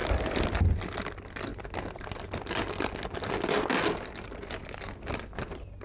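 Clear plastic bag crinkling and rustling in irregular bursts as hands work an oscilloscope out of it, with a single thump about half a second in.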